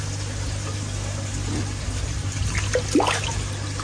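Steady trickle of running water over a low steady hum, with one short rising sound about three seconds in.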